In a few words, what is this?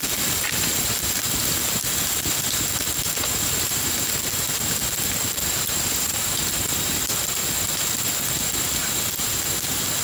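campfire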